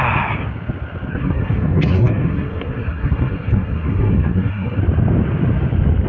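Wind buffeting the microphone over the running single-cylinder engine of a Hero XPulse 200 4V motorcycle while riding along.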